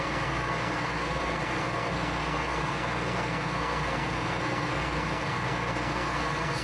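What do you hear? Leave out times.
Vertical milling machine running with a steady hum and fixed whine, while its table is cranked along by hand after the finishing pass over a welded steel tool block.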